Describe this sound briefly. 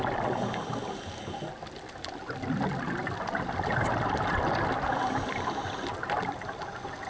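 Scuba diver breathing through a regulator underwater.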